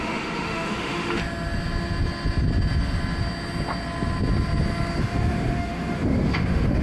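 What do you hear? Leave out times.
JCB 3DX backhoe loader's diesel engine running under load while the backhoe bucket digs into soil.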